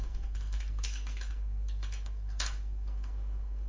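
Typing on a computer keyboard to enter a short command. A quick run of keystrokes comes in the first second and a half, then a single louder keystroke about two and a half seconds in as the command is entered. A steady low hum sits underneath.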